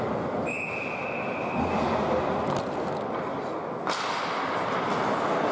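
Ice hockey game: a referee's whistle blows one steady blast of about a second and a half, starting about half a second in, over constant arena noise. Then come sharp cracks of sticks and puck, the loudest about three and a half seconds in.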